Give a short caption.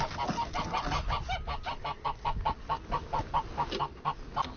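Domestic fowl calling.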